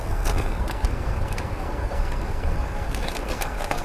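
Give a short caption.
Wind rumbling on the microphone and road bike tyres running over rough pavement, with scattered clicks and rattles from bumps.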